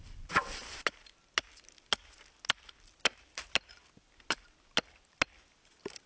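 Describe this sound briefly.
Hatchet chopping wood on a stump chopping block.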